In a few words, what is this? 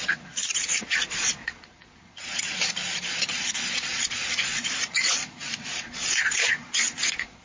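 rubbing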